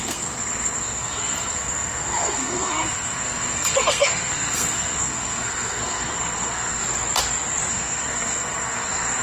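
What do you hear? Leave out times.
Insects chirring steadily in a single high, thin, unbroken tone.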